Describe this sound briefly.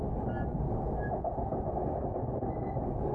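Running noise heard inside a motor car of a JR East E233-7000 series commuter train with Mitsubishi IGBT-VVVF traction control: a steady, loud rumble of wheels on rail, with a few faint, brief high squeaks.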